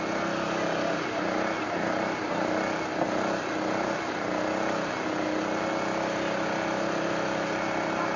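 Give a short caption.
Small petrol engine of a portable hydraulic rescue-tool power unit running steadily while the hydraulic tools work on a car body, with a few sharp knocks.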